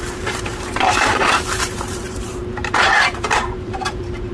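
Hands unpacking a plastic tray tower: rustling and clattering of packaging in two short bursts, about a second and three seconds in, with a few sharp plastic clicks, over a faint steady hum.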